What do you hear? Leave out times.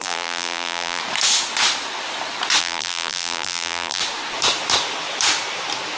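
A knife striking and chopping bamboo in runs of sharp knocks.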